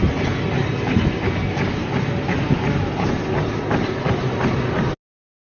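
Treadmill running under a runner: a steady belt and motor noise with the regular thud of footfalls on the deck, about two to three a second. It cuts off suddenly about four and a half seconds in.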